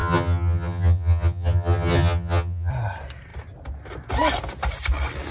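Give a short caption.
Irregular metallic scraping, clinking and knocking as a stainless steel chimney pipe section is handled and seated on the flashing of a corrugated metal roof.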